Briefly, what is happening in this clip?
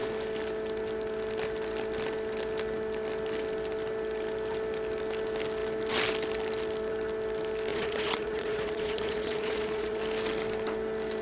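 Rustling, crinkling handling noise as a peacock egg is held and turned by hand over an egg candler, with a few louder scrapes along the way, over a steady electrical hum.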